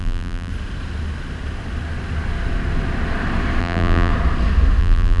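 Wind rumbling on the microphone, with the rushing noise of a passing vehicle that swells and fades around the middle.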